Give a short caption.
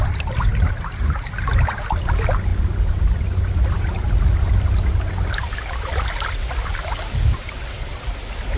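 Small waves lapping and trickling on a gravelly lakeshore, with a steady low wind rumble on the microphone.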